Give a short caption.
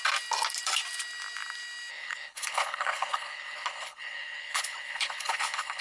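Caulking gun and wooden batten being handled as construction adhesive is laid on and the strip is pressed into place.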